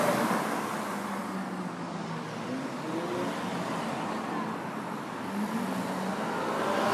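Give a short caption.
A line of Ferrari sports cars driving past one after another at parade pace, their engines revving up and falling back.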